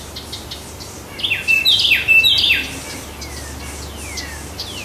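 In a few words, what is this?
songbird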